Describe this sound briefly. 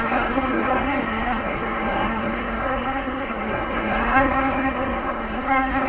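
Motorboat engine towing a water-skier, running at a steady pitch and slowly fading as the boat draws away.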